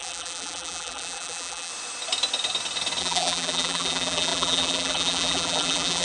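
Milling machine spindle running with a large end mill, which begins cutting into the welded steel plate of the enclosure base about two seconds in. The cutting noise then grows steadily louder as the light flattening pass goes on.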